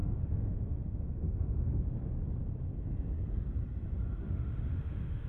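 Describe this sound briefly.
A 2013 Range Rover driving across sand dunes, heard under a low wind rumble on the microphone.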